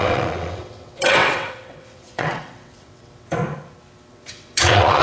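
Mori Seiki MS-1250G engine lathe winding down to a stop, then four sharp clunks about a second apart as the headstock gear levers are shifted, the first the loudest; near the end the lathe starts up again and runs steadily.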